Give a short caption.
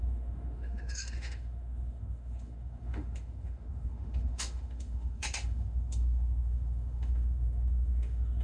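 A steady low rumble throughout.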